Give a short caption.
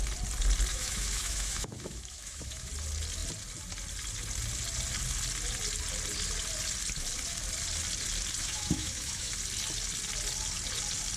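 Flour-dusted whole fish sizzling steadily as they shallow-fry in a little oil in a pan.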